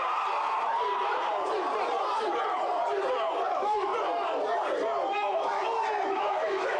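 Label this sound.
group shouting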